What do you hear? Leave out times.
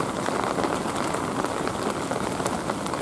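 Steady rain falling, with a dense scatter of small drop clicks from drops hitting surfaces.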